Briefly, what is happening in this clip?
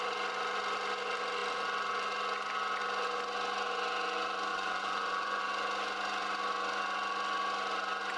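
Small milling machine running steadily with a many-toned whine.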